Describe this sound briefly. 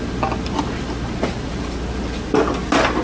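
Hard vintage lucite purse being handled and moved.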